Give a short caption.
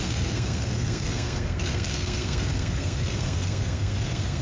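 BMW E92 328i's inline-six running through a catless exhaust: a low drone that swells and eases several times under a steady hiss.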